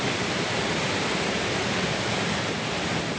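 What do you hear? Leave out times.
Water spraying and raining down inside a cooling tower: a loud, steady hiss of falling water.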